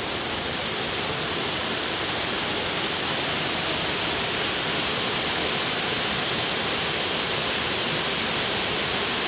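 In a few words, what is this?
waterfall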